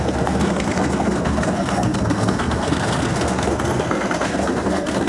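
Wheeled ice-cream chest freezer being pushed over paving tiles: a loud, steady rolling rumble and rattle from its small wheels.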